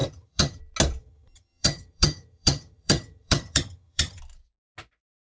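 About ten sharp metal-on-metal hammer taps over four seconds, each with a short ring, working a pin out of an antique saw tooth setter. Two faint ticks follow.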